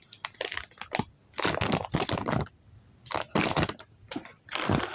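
Plastic blind-bag packaging being torn open and handled by hand, crinkling and rustling in short irregular bursts with brief pauses between.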